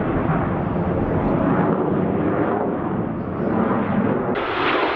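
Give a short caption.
F-16 fighter jets of a Thunderbirds formation flying overhead with a continuous jet-engine roar.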